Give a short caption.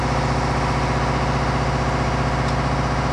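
An engine idling steadily.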